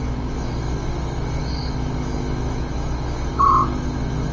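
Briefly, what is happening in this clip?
Steady hiss and hum of an old wildlife film soundtrack.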